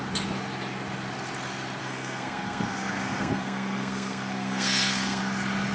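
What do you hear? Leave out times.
New Holland 8060 combine harvester's diesel engine running at a steady pitch as the machine moves across the field.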